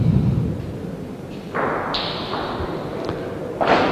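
A bocce shot at the pallino: a low rumble, then a stretch of noise, then a sharp knock near the end as the thrown bocce strikes the pallino.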